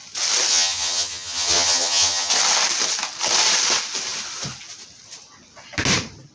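Plastic and cardboard toy packaging rustling and crinkling in bursts as parts are handled and unpacked, with one sharp knock about six seconds in.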